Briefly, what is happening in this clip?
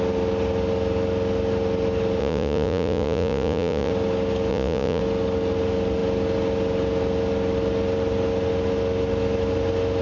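Robin HR200 light aircraft's piston engine and propeller droning steadily at climb power, heard from inside the cockpit.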